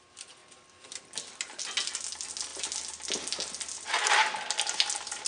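Fuel pouring out of the disconnected fuel filter outlet on a 5.3 V8 Tahoe's fuel line and splashing below. It starts about one and a half seconds in and gets louder about three and a half seconds in.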